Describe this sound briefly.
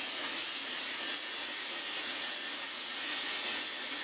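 Electric rotary tool with an 80-grit sanding wheel, run at low speed, sanding old gasket residue off the intake port flange of a Suzuki GS450's cylinder head. It makes a steady abrasive hiss.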